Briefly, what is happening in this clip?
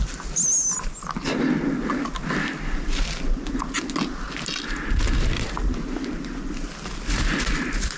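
Footsteps crunching through twigs and leaf litter on the forest floor.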